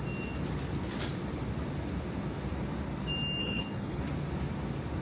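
Steady low rumble inside a Siemens S700 light-rail trolley car, with two short high beeps: one at the start and one about three seconds in.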